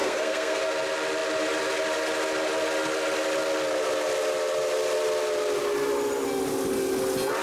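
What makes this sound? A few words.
steam locomotive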